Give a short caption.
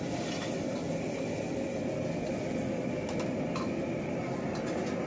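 Steady rushing noise of a high-powered wok burner's flame while a stir-fry cooks in the wok.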